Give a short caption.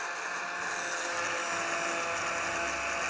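Angle grinder running with its disc against a metal tin can, grinding it open.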